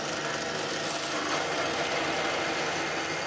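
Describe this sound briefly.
Overhead spindle router running and cutting along the face of a Kashmir willow cricket bat blade: a steady motor tone under a continuous rasp of wood being shaved away.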